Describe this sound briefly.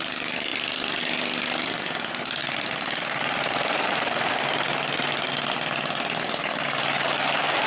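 Steady rushing noise of waves breaking on the beach, with a motor running under it.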